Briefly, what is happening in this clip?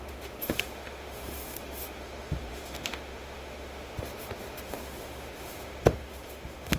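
Handling noise from unpacking a webcam: scattered sharp clicks, taps and scrapes of the box and packaging.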